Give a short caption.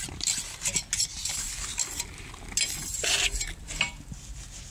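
Hand trowel scraping, scooping and packing wet, gritty concrete mix into a mould while a concrete spice mortar is being cast. It makes a continuous run of rough scrapes and small clicks of the blade on the mould.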